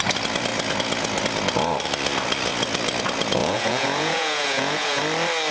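Ryobi two-stroke gas chainsaw engine, its bar and chain removed, running at high revs and then throttled up and down so its pitch rises and falls several times. It cuts off suddenly near the end.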